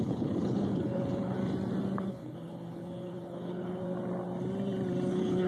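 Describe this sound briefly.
Two-stroke dirt bike engine, the 2001 Yamaha YZ125, running at fairly steady revs out across the field.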